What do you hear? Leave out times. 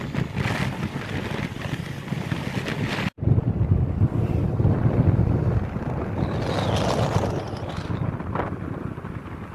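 Wind rushing over the microphone on a moving motorcycle, with engine and road noise underneath.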